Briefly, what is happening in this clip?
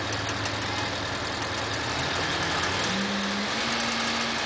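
Crane truck's engine idling.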